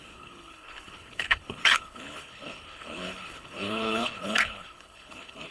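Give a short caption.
Husqvarna 125 dirt bike engine revving up and down on a trail ride, heard from a helmet camera.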